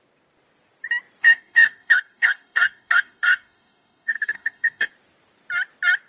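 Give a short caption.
Turkey yelping.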